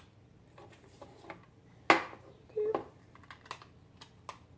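Small plastic toy being handled and worked: light scattered clicks and taps, with one sharp, loud click about two seconds in and a smaller clatter just after.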